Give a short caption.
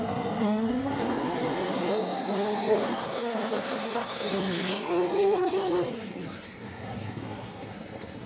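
Boosted small-block drag car engine revving and accelerating hard, with a high whine that climbs in pitch, holds.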